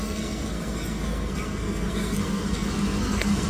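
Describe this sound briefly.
Norfolk Southern diesel locomotive No. 911 approaching with its engine running, a steady drone that grows louder as it draws near.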